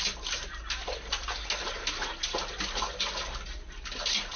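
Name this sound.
water splashing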